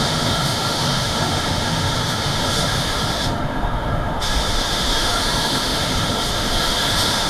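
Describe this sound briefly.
Compressed-air suction-feed spray gun hissing as it sprays paint onto a plastic car bumper.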